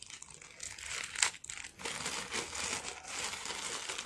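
Thin polythene bag being crinkled and pulled open by hand, with one sharper crackle about one and a half seconds in.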